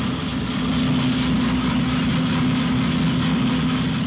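Drum coffee roaster running mid-roast: a steady mechanical hum with a constant low tone and a hiss of air over it.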